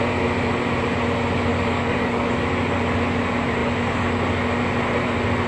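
Steady mechanical hum with an even hiss behind it, unchanging throughout.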